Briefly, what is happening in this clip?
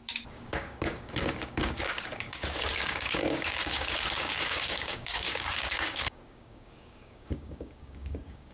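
Kitchen cooking sounds: dishes and utensils clinking and knocking.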